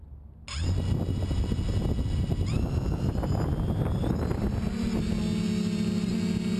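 FPV quadcopter's brushless motors and propellers starting up suddenly about half a second in, a loud buzz with a high whine that rises in pitch as the drone lifts off.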